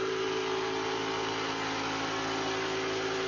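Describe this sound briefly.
Yong Heng 4500 psi high-pressure air compressor running steadily as it fills a PCP air tank: an even mechanical drone with a strong steady hum and a hiss over it.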